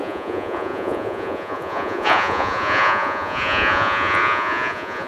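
Fouquet Mazda off-road rally buggy's engine running hard across a field, its revs rising and falling through gear changes. There is a sharp crack about two seconds in, and the revs climb again in the second half.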